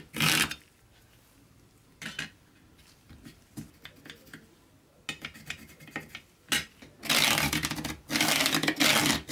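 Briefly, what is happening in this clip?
Pencil scratching along a steel ruler over embossed sheet metal in several scratchy strokes, with clicks and taps as the ruler and metal strip are handled and set down on the wooden bench.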